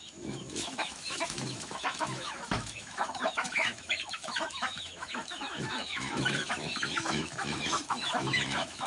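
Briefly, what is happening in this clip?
A flock of chickens clucking and calling in many short, overlapping notes as they crowd in to be fed.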